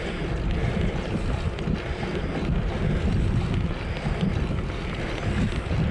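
Wind buffeting the microphone of a GoPro Hero 7 Black action camera on a moving bicycle: a steady low rumble that swells and dips.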